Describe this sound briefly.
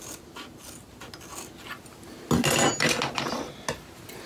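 Ordinary household scissors snipping through scrap leather, a run of small crisp clicks as the blades close.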